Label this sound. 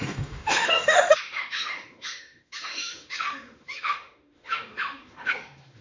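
dog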